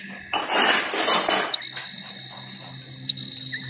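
Miniature stainless-steel toy dishes clinking and scraping as they are handled and set down on a table, in a burst of clatter starting about half a second in and lasting about a second, then quieter handling.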